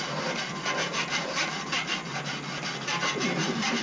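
A long gallery brush scrubbing inside the oil passage of a bare Gen 3 Hemi engine block, pushed in and out in quick repeated strokes, about two or three a second, to loosen the dirt in the passage.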